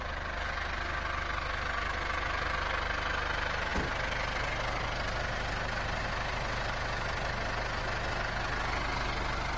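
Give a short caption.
International 885 XL farm tractor's diesel engine running as the tractor pulls up a muddy track toward and past the listener.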